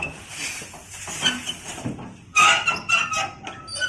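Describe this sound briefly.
Cardboard boxes being pushed and set down on a truck's cargo floor, with scraping and knocks, and chickens clucking in a burst of short calls in the latter part.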